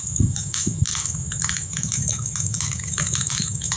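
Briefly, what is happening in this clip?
Wood fire of twigs and green branches crackling in a metal grill box, with a steady run of irregular sharp snaps and pops.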